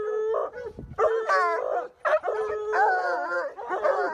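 Coonhound howling and baying: one long held howl of about a second, then a run of shorter, bending bawls and yelps.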